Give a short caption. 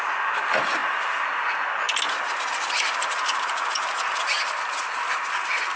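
Scattered light metallic clicks as a socket wrench on a long extension turns the ignition coil's hold-down bolt.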